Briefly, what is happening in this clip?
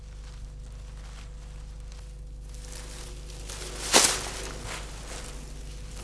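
Stiff berceo grass (Stipa gigantea) rustling and tearing as tufts are wound on a stick and pulled out of the ground by hand.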